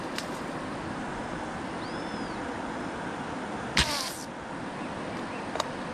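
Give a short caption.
Steady rush of river rapids.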